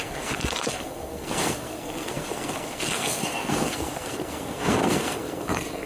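Rustling and scuffing of clothing, gear and a foam sleeping pad in dry grass as a person lays out a pad and settles down to lie on it, in several short bouts, the loudest about four and a half seconds in.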